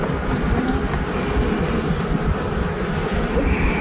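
Honeybees humming softly and steadily around an opened nuc hive as its frames are worked.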